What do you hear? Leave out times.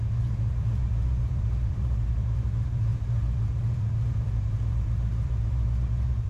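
Small-block V8 of a 1969 Chevelle catching with a short rev after several brief rushes of noise.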